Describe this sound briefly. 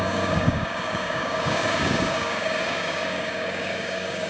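Diesel engine of a rice combine harvester running under load, its pitch falling and rising several times as the engine speed changes.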